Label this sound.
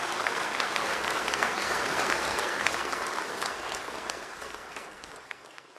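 applause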